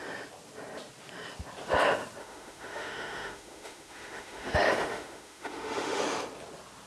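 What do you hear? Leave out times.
A woman breathing hard during a dumbbell swing exercise.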